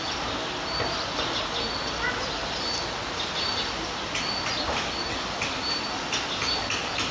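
Small birds chirping: one repeats a short high note about once a second, and from about halfway quick sharp chirps come two or three a second.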